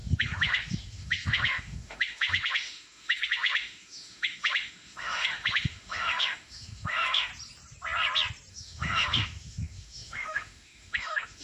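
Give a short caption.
Many caged male quails (batair) calling together. Their short, sharp calls overlap and follow one another without a break.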